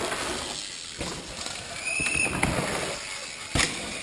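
Downhill mountain bike going past on a dirt trail: tyres crunching and the bike rattling, with a sharp knock near the end. A short high squeal is heard twice, about two seconds in and again at the very end.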